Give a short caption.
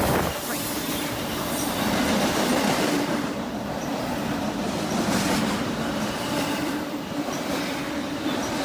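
Intermodal freight train's cars rolling steadily past at close range, wheels rumbling and clattering over the rail with a steady squeal underneath.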